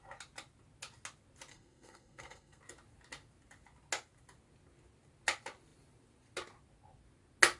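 Screwdriver turning a terminal screw on a timer relay: a string of faint, irregular clicks and ticks, the sharpest few in the second half.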